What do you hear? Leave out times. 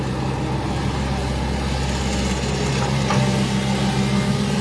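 Hitachi hydraulic excavator's diesel engine running steadily while the machine works.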